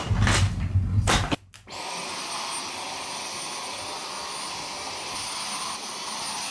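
A few knocks, then a cordless stick vacuum cleaner comes in about one and a half seconds in and runs steadily: an even hiss of motor and suction with a constant high whine.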